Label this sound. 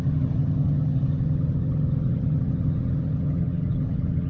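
car engine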